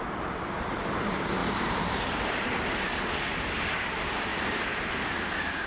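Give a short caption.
Electric trains running through a station: a steady rolling rumble, a brief dropout.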